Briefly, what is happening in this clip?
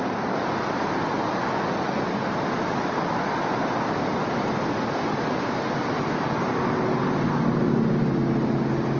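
Loud, steady rush of a whitewater river in flood, its rapids running at high water.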